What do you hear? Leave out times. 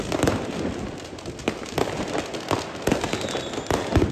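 New Year's Eve fireworks going off all around without a break: rockets, firework batteries and firecrackers in a dense run of bangs and crackles.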